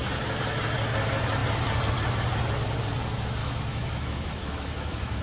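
Semi-truck diesel engine idling with a steady low rumble and an even hiss above it.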